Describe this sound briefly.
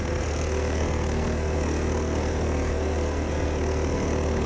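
A Mokai motorized kayak's single-cylinder four-stroke engine runs at a steady, constant speed through a prototype ES-kape 2.0 muffler.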